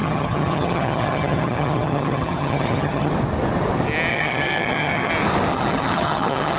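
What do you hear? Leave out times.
MotoGP racing motorcycles passing trackside at high revs.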